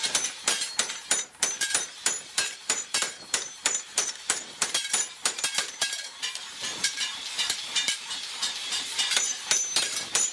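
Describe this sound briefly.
Power hammer pounding a red-hot steel cleaver blade on its die.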